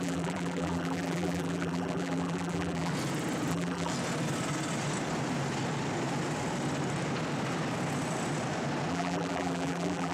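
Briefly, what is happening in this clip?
Many small go-kart engines running together in an indoor kart hall, a loud, steady drone.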